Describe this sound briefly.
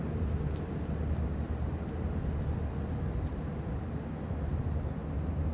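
Steady low rumble of city street traffic, with a faint hum under it.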